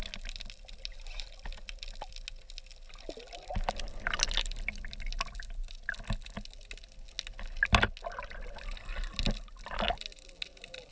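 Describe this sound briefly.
Water rushing and gurgling around a submerged camera, heard muffled from underwater.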